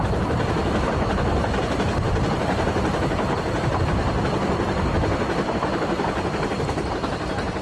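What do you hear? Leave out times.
Narrow-gauge steam train on the move, heard from an open carriage: a loud, steady rush of the locomotive's rapid exhaust beat mixed with the running noise of the carriage wheels on the track.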